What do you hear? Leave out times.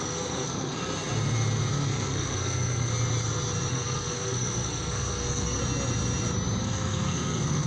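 Electric angle grinder with an abrasive disc running steadily with a whining motor, grinding down the weld on a stainless steel pipe elbow.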